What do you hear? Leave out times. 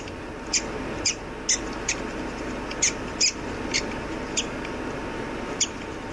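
Newly hatched bird chick peeping.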